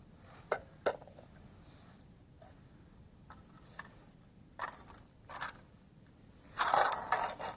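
Handling of a plastic ice-fishing tip-up at a hole in the ice: a few sharp clicks and knocks, then near the end a louder, longer crunching of slushy ice and water as the tip-up is pulled off the hole and a hand goes in.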